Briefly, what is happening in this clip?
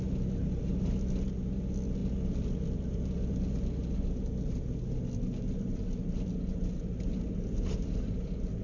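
Car engine and tyre noise heard from inside the cabin while driving at a steady speed: a continuous low rumble with a steady engine hum.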